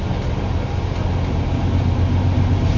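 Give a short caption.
Cabin noise of a MAN Lion's City 12 EfficientHybrid city bus under way: its 9-litre diesel engine running with a steady road hiss.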